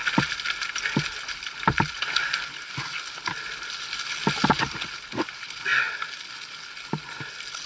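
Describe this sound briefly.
Mountain bike descending a rough dirt and rock trail, picked up by a camera mounted on the bike: a steady rush of tyre and trail noise, with the chain and frame rattling and many sharp clunks as the wheels hit rocks and roots.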